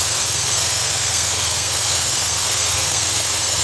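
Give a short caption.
Steady hiss over a constant low hum from the coupled KTR8000 diesel railcars idling at a standstill.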